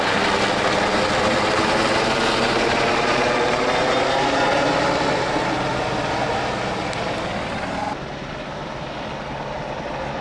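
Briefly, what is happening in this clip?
Helicopter flying low overhead, its rotor chop and engine filling the air, the pitch slowly shifting as it passes.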